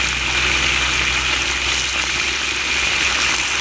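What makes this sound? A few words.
knife chopping, frying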